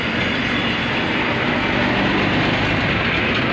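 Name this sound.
vehicle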